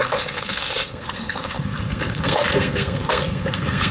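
Hands squelching and sloshing through wet chunks of raw goat meat in a steel basin, with two sharper wet slaps about two and a half and three seconds in.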